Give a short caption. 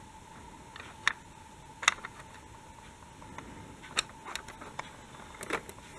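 Plastic toy regional train being handled: scattered clicks and knocks of its plastic body and wheels against hands and Lego track.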